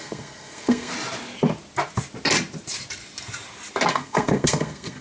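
Plastic LEGO Slave 1 model clacking and knocking as it is handled and turned on a tabletop: a few separate sharp clacks, then a quick cluster of rattling clicks about three and a half seconds in.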